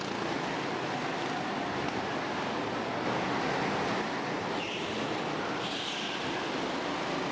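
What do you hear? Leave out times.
Several go-kart engines running flat out around an indoor track, a continuous drone echoing in the hall, with short high squeals several times.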